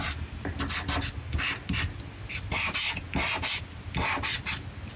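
Broad-edge felt-tip marker stroked across paper in a quick run of short, faint scratchy strokes, laying colour stripes over a drawing.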